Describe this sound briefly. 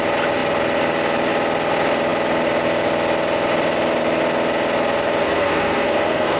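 Piper PA-28-180's four-cylinder Lycoming O-360 engine and propeller droning steadily at constant power, heard inside the cabin in flight, with a steady hiss of air over the airframe.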